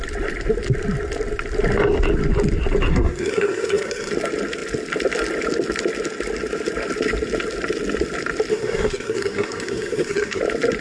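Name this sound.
water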